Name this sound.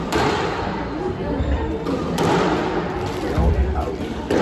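squash ball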